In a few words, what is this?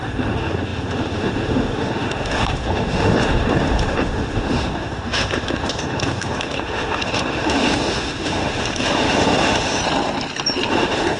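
dirt bike engine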